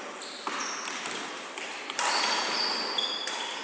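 Badminton rally: racket strikes on a shuttlecock, twice about a second and a half apart, each ringing on in a large echoing hall, with short high squeaks from players' shoes on the wooden court between them.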